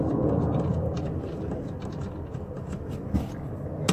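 Low rustle of hands working a bolt into the driver's seat rail of a Ford Taurus, then a few sharp metal clicks near the end as a socket ratchet goes onto the seat-mounting bolt.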